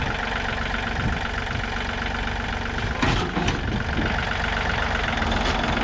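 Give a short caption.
John Deere compact tractor's diesel engine running steadily while its front loader carries a steel dumpster.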